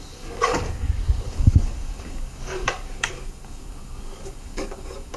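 Handling noise from a vintage tabletop radio cabinet being turned over: a few light clicks and taps, with one low thump about one and a half seconds in.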